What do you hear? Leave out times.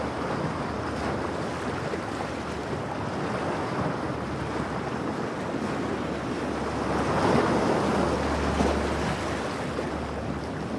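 Ocean surf: a steady wash of waves.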